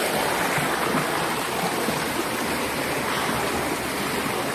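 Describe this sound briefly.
Clear stream water rushing over rocks and small cascades into shallow pools: a steady, even rush of running water.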